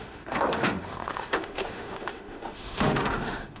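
A Ram pickup's tailgate being unlatched and lowered: a couple of clicks and knocks, then a louder clunk with a short ringing tail about three seconds in as it comes down.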